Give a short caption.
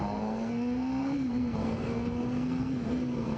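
2015 Suzuki GSX-R600's inline-four engine pulling hard under acceleration: the revs climb.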